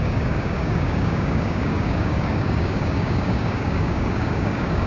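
Steady rushing of a river in flash flood, a constant noise with no let-up.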